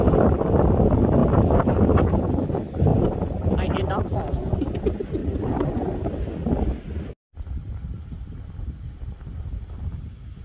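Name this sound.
wind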